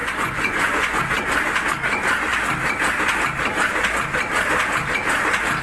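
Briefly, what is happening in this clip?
Old slow-speed tugboat diesel engine, rated about 60 horsepower at 250 rpm, running steadily.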